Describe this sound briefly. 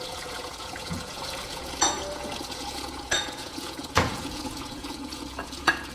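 Water running at a kitchen sink while dishes are washed, with plates and crockery clinking several times.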